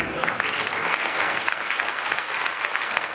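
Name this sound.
applause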